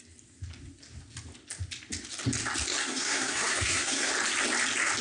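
An audience applauding. It starts about halfway in, after a few low knocks and bumps, and holds steady.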